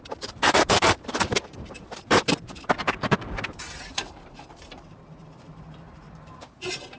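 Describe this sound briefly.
A perforated steel mounting rail scraping and knocking against a tiled wall as it is held up and positioned.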